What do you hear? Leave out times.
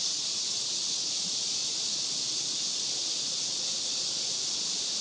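A steady, high-pitched chorus of insects: a dense, unbroken drone that holds at one level.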